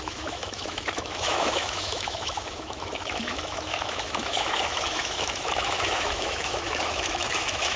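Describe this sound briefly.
Shoal of fish thrashing and splashing in shallow water: a continuous churning wash of water with frequent small splashes standing out here and there.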